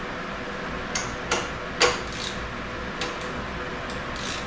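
Light metallic clicks and clinks of hand tools and fasteners on a motorcycle's titanium exhaust as it is unbolted, about half a dozen at irregular intervals.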